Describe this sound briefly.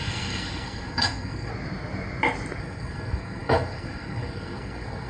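Kitchen tongs clicking against the air fryer basket as marinated pork pieces are laid on its wire rack: four short sharp clicks, the last the loudest.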